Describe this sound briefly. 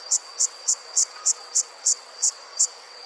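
Night insects calling: a steady high trill runs underneath.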